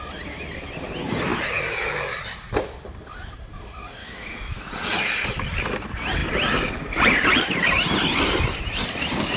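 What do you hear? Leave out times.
Electric RC basher trucks being driven over dirt: their motors whine, rising and falling in pitch as they speed up and slow down, over the noise of tyres on loose dirt.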